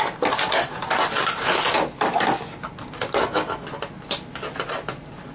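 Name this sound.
plastic packaging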